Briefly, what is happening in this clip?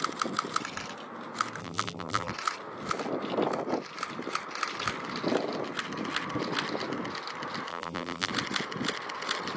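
Boeing 787-9 Dreamliner with General Electric GEnx-1B turbofans on its landing approach, a steady jet hiss with a continual crackle of sharp clicks over it.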